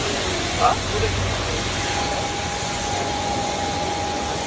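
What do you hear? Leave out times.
Jet-airliner noise on an airport apron.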